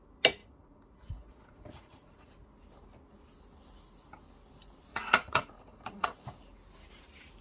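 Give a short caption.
Knocks and clicks of a metal portafilter being removed, knocked out into a knock box and handled.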